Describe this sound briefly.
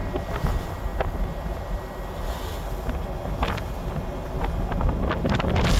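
Wind buffeting the microphone over a steady engine drone from a boat on the water.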